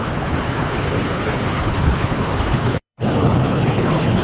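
Heavy rain pouring down, a steady loud hiss. It drops out for a moment about two and a half seconds in, then continues.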